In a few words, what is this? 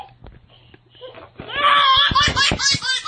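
baby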